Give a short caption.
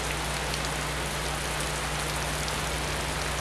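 Steady, faint hiss with a low electrical hum and a few scattered faint ticks: the background noise of the lecture recording while the video shows a black screen.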